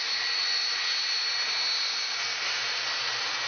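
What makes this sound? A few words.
jet engine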